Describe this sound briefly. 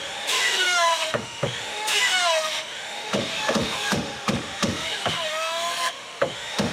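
Timber being worked with hand tools.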